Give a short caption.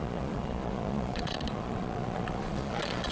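Aquarium filter pump humming steadily.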